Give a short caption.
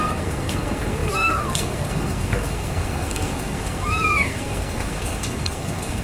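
Several kittens meowing over and over: short, high-pitched mews that rise and fall, one after another and sometimes overlapping, over a steady background hiss.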